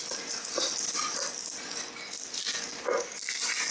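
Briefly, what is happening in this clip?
Wet, fleshy squelching and crackling: irregular small clicks and squishes.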